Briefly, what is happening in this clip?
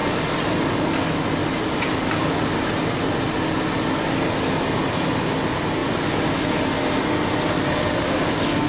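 Excavators demolishing a reinforced-concrete building: a steady diesel engine and hydraulic drone.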